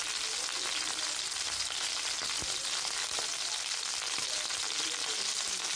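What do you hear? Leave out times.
Chicken drumsticks frying in a stainless-steel pan: a steady sizzle full of fine crackles.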